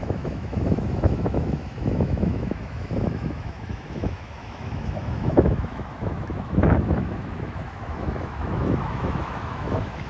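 Wind buffeting a phone's microphone: a low, uneven rumble that comes and goes in gusts, loudest about seven seconds in.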